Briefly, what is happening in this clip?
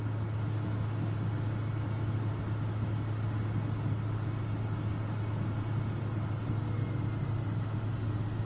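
Steady cockpit drone of a Cessna Citation Mustang's twin Pratt & Whitney PW615F turbofans at low thrust.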